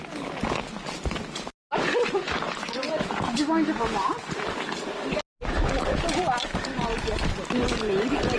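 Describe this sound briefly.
Hikers' footsteps on loose gravel and rock, with indistinct talking among the group.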